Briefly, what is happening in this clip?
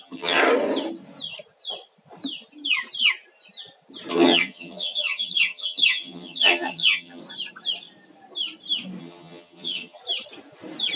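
Chickens clucking and chirping: many short, quick calls throughout, with scattered sharp clicks and three brief hissing bursts.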